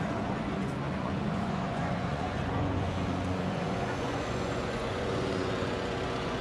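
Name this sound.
street traffic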